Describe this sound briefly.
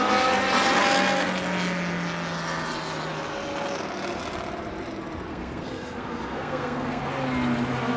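The Mercedes-Benz CLK DTM (C209)'s naturally aspirated 4.0-litre AMG V8 racing engine running at high revs, its pitch climbing and dropping through gear changes. It grows loud in three swells as the car passes.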